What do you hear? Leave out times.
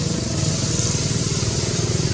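A steady low engine-like rumble with a fine rapid pulse, under a continuous high hiss.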